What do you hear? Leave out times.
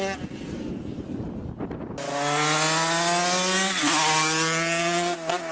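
Racing motorcycle engines at full throttle, their note rising through the gears with short breaks at each upshift.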